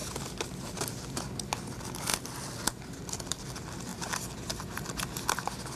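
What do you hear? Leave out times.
Paper rustling and crinkling as hands fit cut-out notebook-paper pentagons and hexagons onto a curved paper model, with many small irregular ticks and scrapes over a low steady room hum.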